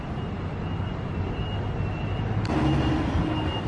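Road traffic on a city street: a steady rumble of engines and tyres from cars and a bus, a little louder about two-thirds of the way through.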